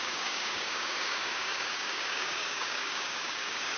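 Flowing river water giving a steady, even rushing hiss.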